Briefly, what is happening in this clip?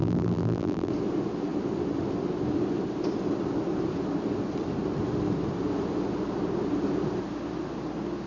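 Steady low rumble.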